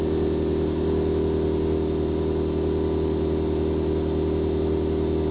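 Toyota 2ZZ-GE 1.8-litre four-cylinder in an MR2 Spyder running on the stock ECU at steady, held revs, heard from the driver's seat. The air-fuel ratio reads a bit lean.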